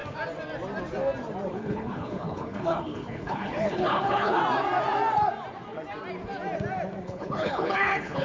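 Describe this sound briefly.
Players and spectators shouting and calling over one another on a football pitch.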